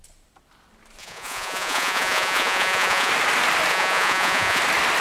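Audience applauding at the end of an orchestral piece: it starts from near quiet about a second in, swells within a second to full applause and stays steady.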